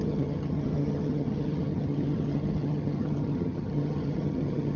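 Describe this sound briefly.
Steady cabin noise inside an Airbus A320-232 near the wing: its IAE V2500 engines running at an even pitch over a deep rush of air, with a constant hum-tone on top.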